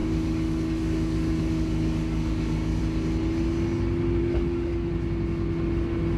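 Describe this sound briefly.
Rebuilt Edmiston hydraulic circular sawmill running steadily, its motor humming loudly while the large circular blade saws through a log on the carriage.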